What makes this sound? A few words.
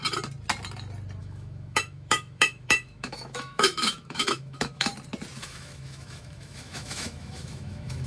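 hammer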